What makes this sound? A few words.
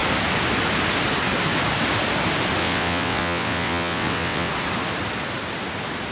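waterfall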